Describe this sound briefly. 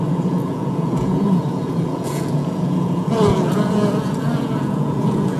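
A honey bee colony humming in an open top-bar hive: a steady, low drone of many wings.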